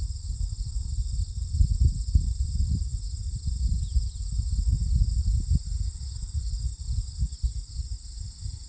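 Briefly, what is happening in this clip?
Outdoor summer ambience: a steady, high drone of insects over an uneven low rumble.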